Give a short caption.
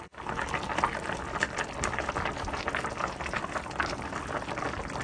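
Braising liquid of Korean beef short ribs (galbi-jjim) boiling in a shallow pot, a dense bubbling crackle.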